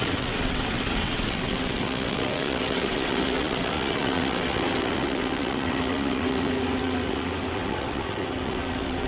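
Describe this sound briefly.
Claas Lexion combine harvester running as it cuts winter barley, a steady engine and threshing drone.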